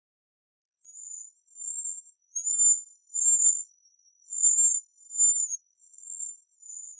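Cedar waxwing giving a series of about eight high, thin call notes, starting about half a second in, louder in the middle and fading toward the end. Two brief clicks fall among the middle notes.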